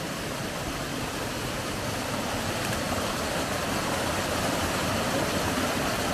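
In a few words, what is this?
waterfall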